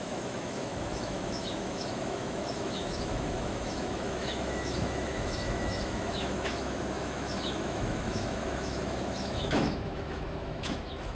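Steady outdoor background noise with birds chirping in short high notes. A single loud clunk comes near the end, with a duller knock about a second later.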